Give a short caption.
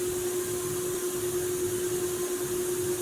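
Powder-coating gun spraying white powder onto toy truck parts: a steady rush of air with a steady motor hum under it.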